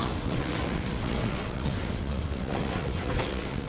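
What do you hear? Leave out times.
Loaded freight cars rolling past, their wheels clicking over rail joints against a steady rumble.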